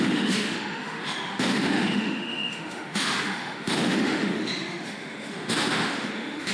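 Repeated loud bangs, roughly one a second, each starting sharply and trailing off in echo, with crowd noise between them: riot police firing on protesters in a street clash.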